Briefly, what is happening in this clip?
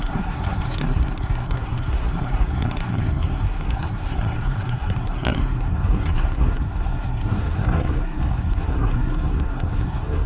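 Wind buffeting the microphone of a camera on a moving bicycle: a steady, heavy low rumble.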